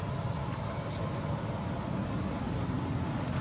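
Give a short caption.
Steady low rumble of outdoor background noise.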